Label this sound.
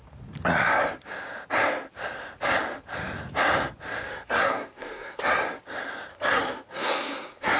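breathing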